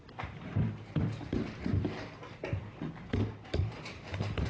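Handheld can opener clicking and clunking against a can, about a dozen irregular knocks as it is worked without piercing the lid.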